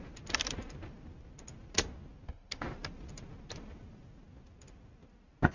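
Scattered, faint clicks of computer keyboard keys and mouse buttons, a few keystrokes at a time, the sharpest about one and a half seconds in and near the end.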